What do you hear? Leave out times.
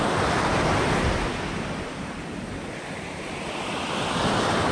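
Surf breaking on a sandy beach.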